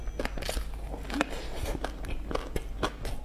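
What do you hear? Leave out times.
Close-miked chewing and biting of a crunchy crumb-coated bun flecked with seaweed: a dense, irregular run of crisp crunches and mouth clicks.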